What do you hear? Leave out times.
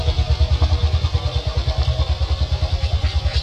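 A small engine idling, with a steady, evenly repeating low pulse.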